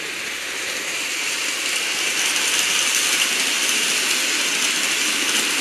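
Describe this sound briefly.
N scale model passenger train running on Kato Unitrack.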